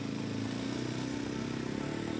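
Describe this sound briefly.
Motorcycle engine pulling away with two riders aboard.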